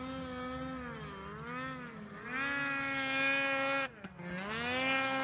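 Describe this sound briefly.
Snowmobile engine revving, its pitch rising and falling with the throttle.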